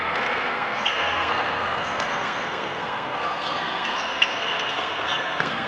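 Badminton play in a large indoor hall: sharp pops of rackets striking shuttlecocks and brief squeaks of court shoes on the floor, over a steady murmur of distant voices and echoing play.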